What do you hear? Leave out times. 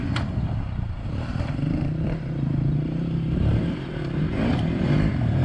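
Motorcycle engines running and revving on a dirt track, rising in pitch a few times, with scattered clattering.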